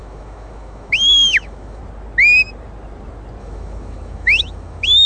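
A sheepdog handler's whistle commands to a working collie: four separate clear notes, a long rise-and-fall note about a second in, a short rising one, a quick rising chirp and a final rise-and-fall note near the end.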